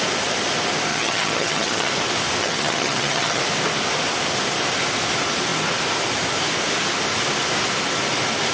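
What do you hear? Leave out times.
Steady, even rushing noise of packing-line machinery, with two faint steady whines mixed in.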